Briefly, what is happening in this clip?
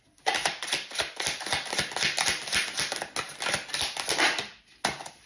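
A deck of tarot cards being shuffled by hand: dense runs of rapid clicks and slaps.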